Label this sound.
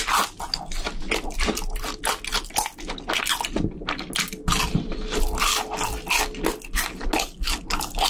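chewing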